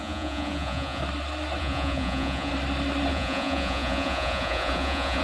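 Diesel engine of a loaded Mitsubishi Fuso Canter 136 PS light truck pulling steadily under load on a muddy climb. It grows louder as the truck approaches.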